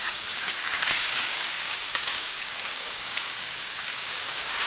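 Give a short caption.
Ice hockey play on an indoor rink: skate blades scraping and carving the ice over a steady high hiss.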